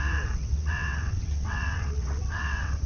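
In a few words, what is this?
crow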